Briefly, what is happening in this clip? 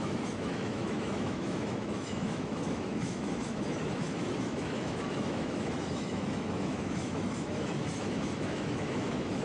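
Electric locomotive-hauled double-deck passenger train rolling over the station throat's points and crossings, its wheels clattering steadily.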